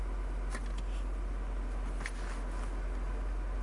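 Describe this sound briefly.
Dodge Charger's V8 idling steadily, heard from inside the cabin while the car stands still.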